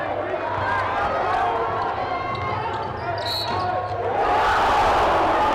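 Basketball being dribbled on a hardwood court under the murmur of crowd voices, with a brief high note about three and a half seconds in and the crowd noise swelling louder over the last second and a half.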